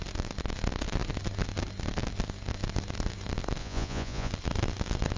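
Stick-welding arc from an ESAB Xpert Weld 200 single-phase inverter welder, the electrode burning along a steel plate with a dense, steady crackle over a low steady hum. The arc is running evenly, which the welder praises as burning smooth as water.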